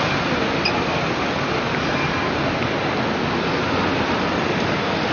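Steady road traffic noise of a busy city street, with buses and cars: an even rushing din with no single vehicle standing out.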